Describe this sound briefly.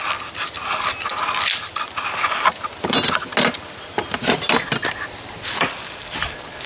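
Outer leaves of a globe artichoke snapped and torn off by hand: irregular crisp snapping and tearing.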